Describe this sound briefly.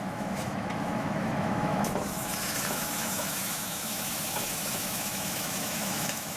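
Raw ground beef and Italian sausage sizzling in hot olive oil in a cooking pot as they are laid in and pushed with a wooden spoon.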